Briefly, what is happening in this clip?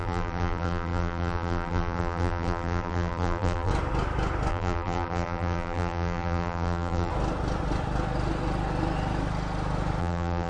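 Huspanda H3600 gasoline generator engine running steadily under load.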